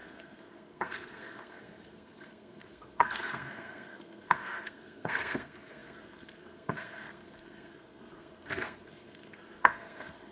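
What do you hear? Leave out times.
Chicken thigh pieces being stirred and tossed in a wet buffalo-sauce marinade with a slotted spoon in a plastic bowl.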